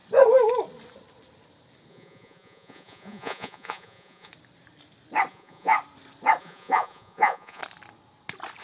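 A dog barking, a run of about six barks at roughly two a second, after a short, loud, wavering cry about half a second in.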